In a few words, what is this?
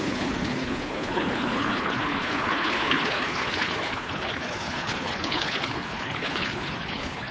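wind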